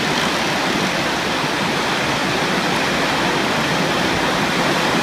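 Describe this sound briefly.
Surf breaking on a sandy beach: a steady, even rush of waves with no distinct strokes.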